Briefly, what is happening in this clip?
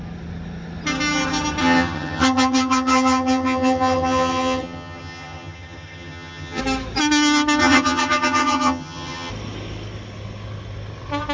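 Old vehicles in a passing cavalcade sounding their horns.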